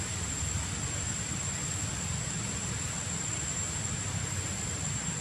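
Steady, even hiss of background noise with a thin, constant high-pitched whine over it and a faint low rumble; no distinct events.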